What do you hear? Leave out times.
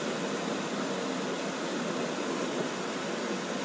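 Steady road and engine noise heard inside a car's cabin while it drives along a freeway.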